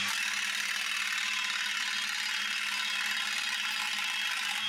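A handheld power tool running steadily at the impeller's lock screw, a high whine over a loud hiss, stopping near the end.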